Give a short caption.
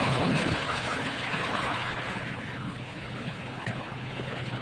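Sea waves breaking and washing up a sandy beach, swelling and fading in several surges.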